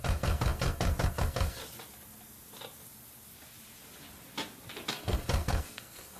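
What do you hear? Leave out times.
Rapid, impatient knocking on a motel room door in three bouts.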